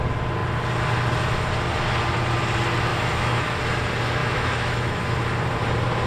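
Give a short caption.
Case IH Quadtrac 540's big six-cylinder diesel running under heavy load, pulling a deep ripper and disc harrow, with a steady deep engine note.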